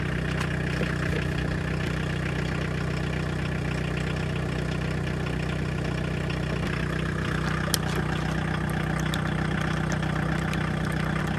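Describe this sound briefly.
VW Passat B2's 1.6 four-cylinder diesel idling steadily while fuelled with sunflower cooking oil.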